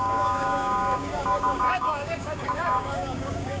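A vehicle horn sounding in one long blast about a second long, then in shorter honks, over people's voices shouting.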